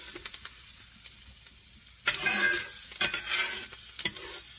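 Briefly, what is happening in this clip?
A spatula scraping and stirring browned vegetables out of a hot skillet into a bowl, in bursts of repeated strokes over a steady sizzle of the fat still frying in the pan.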